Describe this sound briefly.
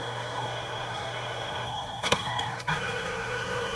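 Canon Selphy CP1200 dye-sublimation photo printer printing: its feed motor whines steadily as the paper is driven back and forth for each colour pass.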